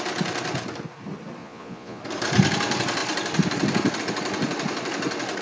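Domestic sewing machine with a knit foot running a straight stitch through ribbed sweater knit, a fast even stitching rhythm. It stops about half a second in and starts again a second or so later, running on.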